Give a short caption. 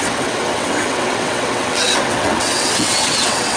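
Citizen Cincom M32 VIII Swiss-type sliding-headstock CNC lathe running as it machines a brass part under coolant: a steady machine hum and hiss.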